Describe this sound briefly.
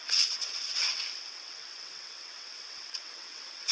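Fingers pressing into iceberg slime, a fluffy slime with a dried crust, packed in a plastic compartment box. It gives off clusters of quick crackling crunches.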